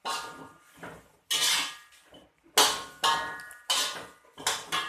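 Metal slotted spatula scraping and knocking against a metal wok as chicken in soy-sauce gravy is stirred: about eight strokes, several leaving a brief metallic ring.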